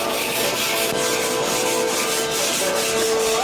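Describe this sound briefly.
Sandpaper rubbed by hand over a painted masonry wall in quick, even back-and-forth strokes, scuffing old paint and filler to prepare it for repainting.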